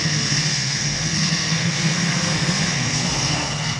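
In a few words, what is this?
dirt bike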